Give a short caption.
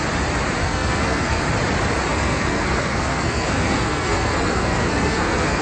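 Tall, fast mountain waterfall plunging onto rocks.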